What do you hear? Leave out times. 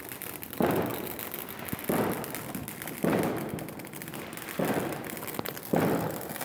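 Fireworks going off at ground level.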